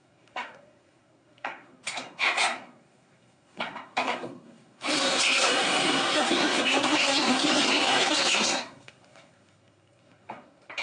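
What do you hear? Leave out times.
Cordless drill with a step bit cutting through the steel of a tractor loader bucket to enlarge a bolt hole. It runs in two passes.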